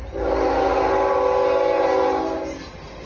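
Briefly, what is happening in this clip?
Norfolk Southern diesel freight locomotive's air horn blowing as it passes close by.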